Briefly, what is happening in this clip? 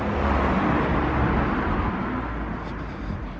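A motor vehicle passing by on the street.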